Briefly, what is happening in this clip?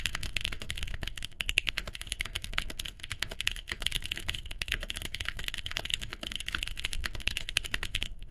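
Continuous fast typing on a Geonworks F2-84 mechanical keyboard with lubed Durock Lilac tactile switches, a full aluminum plate and GMK Red Devils doubleshot ABS keycaps: a dense stream of keystroke clacks with a few brief pauses.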